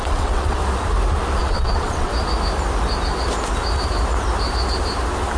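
Wind buffeting the microphone over a steady outdoor hiss, with a small bird repeating a short, high three-note call about five times in the middle.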